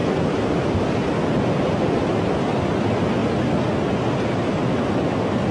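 Steady rush of tsunami floodwater surging through streets and over a seawall: an even, unbroken noise of churning water.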